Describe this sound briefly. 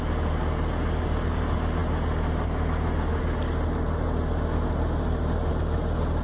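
An engine idling steadily: an even low hum that does not change.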